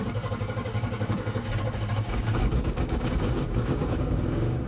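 1977 GMC truck's engine running steadily right after being started with the key, on its first start after sitting for seven years.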